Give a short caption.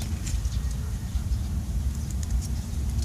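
Bok choy leaves rustling and stems snapping as they are picked by hand.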